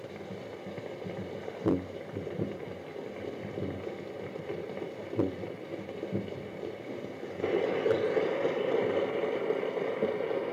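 Audience applause breaking out as the speech closes, a dense patter of claps that swells louder about seven and a half seconds in.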